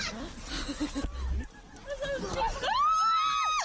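A child's high-pitched scream about three seconds in, rising in pitch, held for most of a second and dropping away at the end. Before it come brief, wordless voice sounds.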